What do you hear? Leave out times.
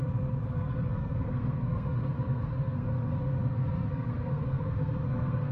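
Pellet grill's combustion fan running steadily as the fire pot lights at start-up, heard from inside the cooking chamber.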